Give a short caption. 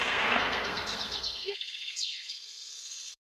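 Songbirds chirping in quick, repeated high notes.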